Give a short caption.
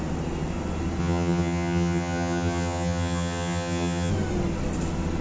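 Dennis Dart SLF single-deck bus engine, heard inside the passenger saloon.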